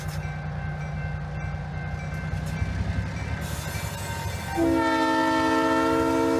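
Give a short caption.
Non-turbocharged EMD 645 diesel of an EMD switcher locomotive running steadily as it approaches with a freight train, growing a little louder.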